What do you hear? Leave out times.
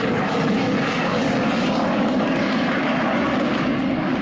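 A single Aermacchi MB-339 jet trainer's Rolls-Royce Viper turbojet running loud and steady overhead, its engine note wavering slightly as the aircraft manoeuvres.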